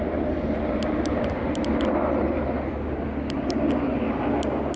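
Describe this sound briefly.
Steady low background rumble with a faint hum, like an engine or traffic, and a scatter of faint, sharp clicks.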